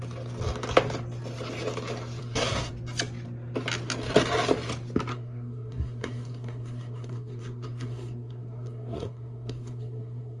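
Cardboard cake box being opened by hand: scattered rustles and clicks of the paper flaps, densest in the first half and thinning out later, over a steady low hum.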